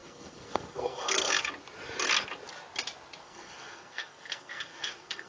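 Hand ratchet wrench clicking in a few quick bursts while undoing the lower shock absorber mounting nut. About two and a half seconds in, lighter scattered clicks follow as the loosened nut is worked off.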